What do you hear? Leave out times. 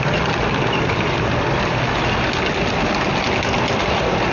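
Model freight train of hopper cars rolling along layout track: a steady rumble and clatter of small wheels on the rails that swells and eases.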